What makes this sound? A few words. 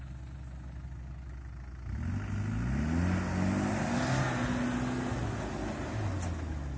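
4x4 engine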